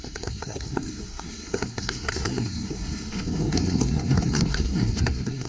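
Mountain bike descending a dirt singletrack: a rumble from the tyres on the dirt, with frequent clicks and rattles from the bike over the rough ground, louder for a couple of seconds past the middle.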